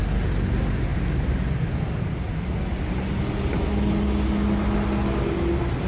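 Busy road traffic: a steady low engine rumble, with a humming engine tone from a passing or idling vehicle joining about halfway through.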